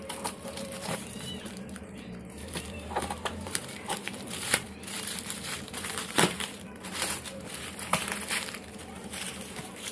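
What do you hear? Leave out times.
Clear plastic stretch wrap and packing tape crinkling and tearing as a parcel is pulled open and cut with scissors, in irregular crackles and snips.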